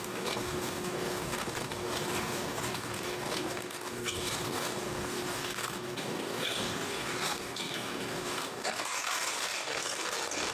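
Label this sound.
biscuits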